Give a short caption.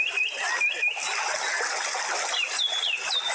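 Many birds chirping and twittering without pause, over a steady hiss of outdoor nature ambience.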